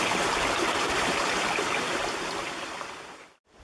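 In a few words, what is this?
stream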